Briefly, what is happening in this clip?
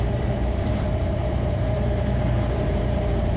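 Scania K310UA articulated bus under way, heard from inside the passenger cabin.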